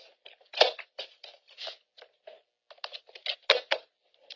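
Papers being handled and shuffled close to a microphone: a run of short rustles and clicks, with two sharper knocks, one about a second in and one near the end.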